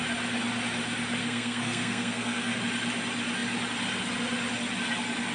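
A steady machine hum: an unchanging low drone with an even hiss over it.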